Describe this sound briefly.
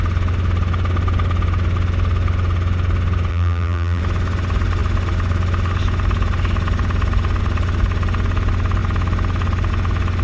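Light helicopter in flight heard from inside the cockpit: steady drone of engine and rotor with a strong low thrum.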